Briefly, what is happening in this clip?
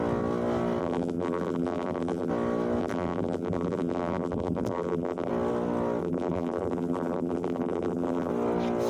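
Split air conditioner outdoor unit's compressor running with a loud, steady hum and a regular pulsing throb. It runs on a new capacitor but is noisy, which the technician takes as a sign of a failing compressor that needs replacing.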